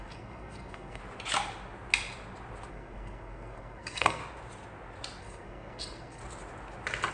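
Cardboard packaging of an Apple 20W USB-C power adapter being handled: a few short scrapes and clicks, spaced out, as the inner paper tray slides out of the box and the adapter is taken from it.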